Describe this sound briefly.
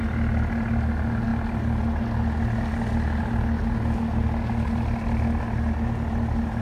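A boat's engine running steadily: a low drone with a constant hum above it.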